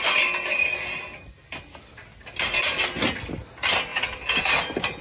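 Galvanised steel sheep hurdles of a race clanking and rattling as ewes jostle against them: a ringing clatter at first, then several sharp metal knocks.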